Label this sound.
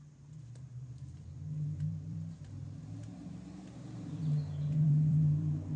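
car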